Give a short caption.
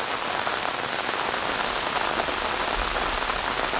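Heavy rain pouring onto a cobbled street and the cars parked on it, a steady, dense hiss.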